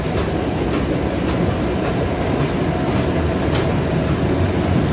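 Steady low rumble and noise of a moving vehicle, with faint scattered clicks.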